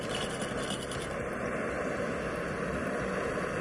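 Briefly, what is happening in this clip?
Handheld butane blowtorch burning with a steady hiss as its flame plays on a steel bowl of screws.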